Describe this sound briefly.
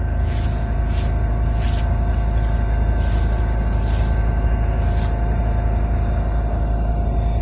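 Narrow-gauge train running slowly past.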